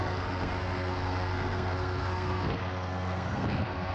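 Engine and propeller of an open-cockpit ultralight aircraft running steadily in cruise flight, heard from on board with wind rushing over the microphone.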